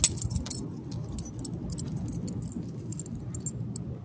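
Small metal clinks and jingles of a dog's collar hardware and leash clip as the dog moves, with one sharp click about a quarter second in.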